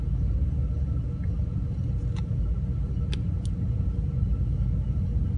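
Steady low rumble of a stationary car running, heard inside its cabin. Three faint clicks come about halfway through as the watch is handled.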